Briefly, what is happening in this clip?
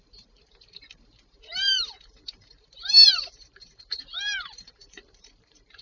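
Newborn kitten mewing.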